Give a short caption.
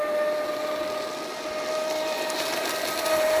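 Brushless electric motor of a ProBoat Voracity-E RC speedboat on a 4S pack, giving a high steady whine.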